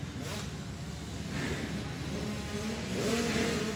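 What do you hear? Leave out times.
85cc two-stroke youth dirt bikes revving hard as they pass, their engine notes surging up and down again and again, several bikes overlapping, echoing in an indoor arena.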